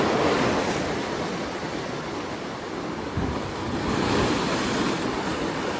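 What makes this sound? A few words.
ocean waves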